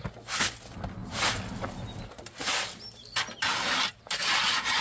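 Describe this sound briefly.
Trowel scraping and slapping wet concrete in short, irregular strokes.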